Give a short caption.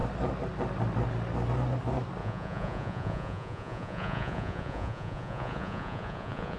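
Tatra 813 8x8 truck's diesel engine working under load as the truck crawls over a steep dirt mound, its level swelling and falling with the throttle.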